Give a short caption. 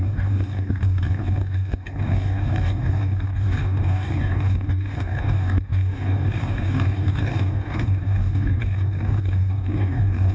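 Steady, loud low rumble of road vibration and wind buffeting picked up by a seat-mounted GoPro Hero 2 on a moving bicycle.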